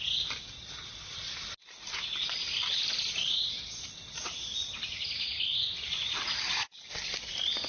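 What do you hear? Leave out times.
Wild birds chirping over and over in short, high notes, with light clicks and rustles as mushrooms are cut and handled in the leaf litter.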